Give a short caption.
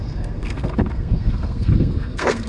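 Low, steady rumble of wind and river water on the microphone at the rocky bank, with scattered light clicks from handling fish and tackle.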